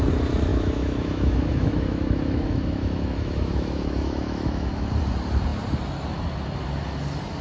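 Loud, steady low rumble with a faint hum in it, fading out just before the end.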